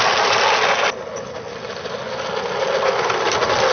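G-scale model steam locomotive running along the track close by, its small electric motor and gears whirring. The loud whirr stops sharply about a second in, stays quieter, then rises again as the locomotive passes close once more near the end.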